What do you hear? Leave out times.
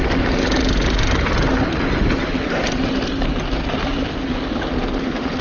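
Mountain bike riding fast down a dirt bike-park trail: wind rushing over the microphone, tyres rolling on dirt and the bike rattling and knocking over bumps.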